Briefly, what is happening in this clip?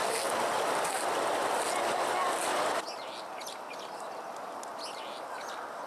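Outdoor park ambience: a murmur of distant people's voices with small birds chirping now and then.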